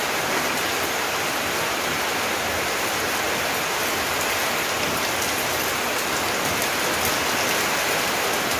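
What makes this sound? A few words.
rain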